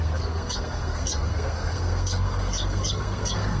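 A small bird chirping: about six short, high, falling chirps at uneven spacing, over a steady low rumble.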